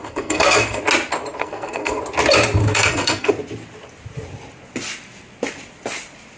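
A door being pushed open, with a run of clattering knocks and rattles for the first few seconds; then only a few faint taps.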